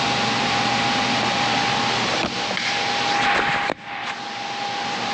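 Steady whirring hum of running shop machinery, with a thin steady tone through it. Sharp knocks from handling the camera come about two and a half, three and four seconds in, and the last is followed by a sudden dip in loudness.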